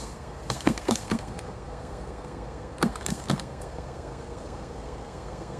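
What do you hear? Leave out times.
Suppressed airsoft gun firing quick strings of sharp, snapping shots.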